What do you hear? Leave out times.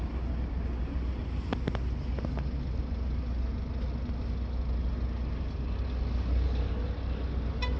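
Steady street ambience.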